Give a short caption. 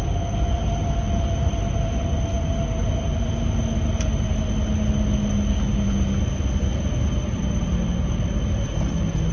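E6 series Shinkansen's Hitachi IGBT VVVF inverter and traction motors whining over a steady rumble of wheels on rail.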